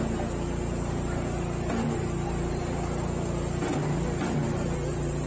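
Procession band playing a slow funeral march: held low brass notes with several bass drum strokes, the chord changing at the strokes.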